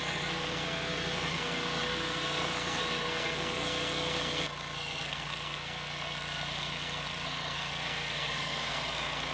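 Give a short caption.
Lucas Mill swing-blade sawmill running steadily under load, its engine driving the circular blade through a log. The sound shifts abruptly a few times.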